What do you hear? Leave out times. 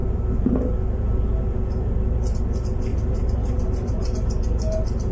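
Thinning scissors snipping a Persian cat's fur around the head.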